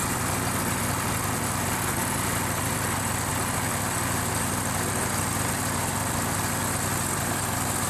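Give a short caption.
Honda engine of a wooden river boat running steadily under way, an even, unbroken drone with a low hum.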